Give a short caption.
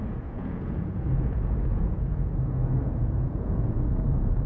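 A steady low rumbling noise with no tune or beat, heaviest in the bass and slowly swelling and easing.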